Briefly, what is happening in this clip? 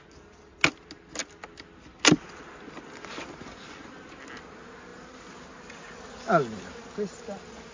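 Honeybees buzzing steadily at an open hive.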